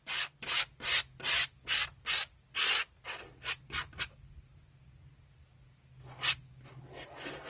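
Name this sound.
palette knife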